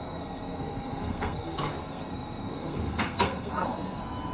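Inside a standing tram car: a steady electrical hum and whine from the car's equipment, with a few short knocks and squeaks about 1.5 seconds and 3.3 seconds in.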